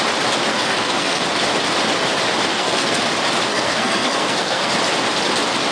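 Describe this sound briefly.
Steady rain falling on hard surfaces, an even, unbroken hiss that holds the same level throughout.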